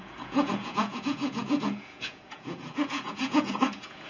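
Fine-toothed razor saw cutting through a thin wooden capping strip of a wing rib, in quick back-and-forth strokes, with a short pause a little past halfway.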